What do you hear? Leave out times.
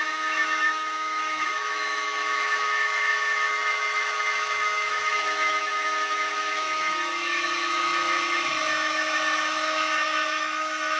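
CNC machine's trim-router spindle running steadily as its bit cuts a curved outline into a wooden board, with a high whine over a hiss.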